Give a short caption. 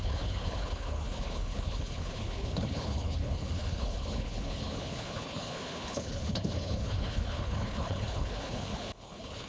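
Steady rush of churning whitewater in a river-rapids ride channel, with a geyser-style water jet spraying up beside it.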